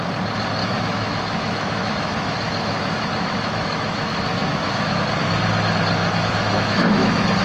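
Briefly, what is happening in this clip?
John Deere 6210R tractor's 6.8-litre six-cylinder diesel engine running steadily.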